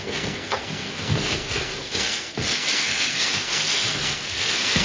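Packaging rustling and crinkling as a pair of boots is unwrapped from a shoe box. The rustle grows louder in the second half.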